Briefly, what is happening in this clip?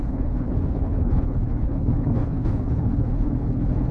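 Motorcycle engine running steadily while riding, its note slowly rising and falling, over a heavy low rumble.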